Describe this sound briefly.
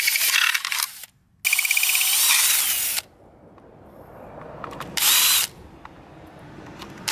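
Cordless drill drilling out the screws of a bike lock's plastic housing, running in repeated bursts with pauses between them.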